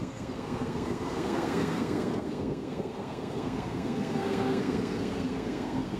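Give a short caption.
Stockholm commuter rail X10 electric multiple unit rolling past along a platform, a steady rumble from wheels on the rails with a few brief high squeals.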